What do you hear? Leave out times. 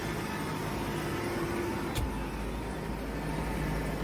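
McCormick C100 Max tractor engine running steadily under load, pulling a five-furrow reversible plough, heard from the operator's seat.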